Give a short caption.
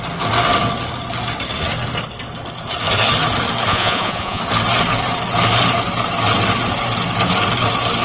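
Lionel No. 42 single-motor standard gauge electric locomotive running on tinplate track.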